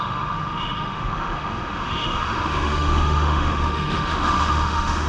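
Road traffic: a heavy vehicle's engine rumble that grows louder about two and a half seconds in, with three short high beeps, about a second apart, in the first half.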